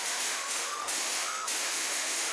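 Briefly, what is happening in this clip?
A long string of firecrackers going off on the ground in a fast, unbroken crackle of loud cracks.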